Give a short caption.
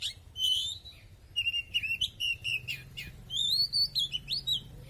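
Oriental magpie-robin singing in the rapid, sharp, jumbled 'konslet' style. It opens with a few high whistled notes.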